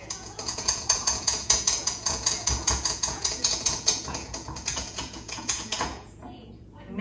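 Rapid, regular scraping and clicking of a utensil stirring in a stainless steel mixing bowl, several strokes a second, stopping shortly before the end.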